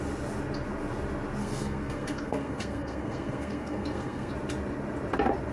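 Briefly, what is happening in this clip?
Intermittent short knocks and clacks of chopped onion and a bowl being handled on a wooden cutting board, in small clusters, over a steady background hiss.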